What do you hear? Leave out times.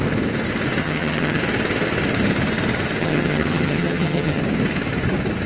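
Hydraulic post driver running steadily, hammering a steel fence post down into the ground.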